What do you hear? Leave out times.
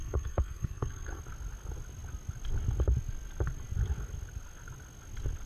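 Stand-up paddle strokes through calm water: the paddle dipping and pulling alongside the board.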